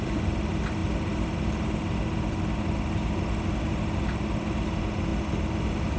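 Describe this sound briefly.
Class 37 diesel locomotive's engine idling with a steady hum.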